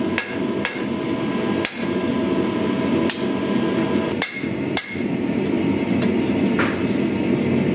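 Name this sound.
hammer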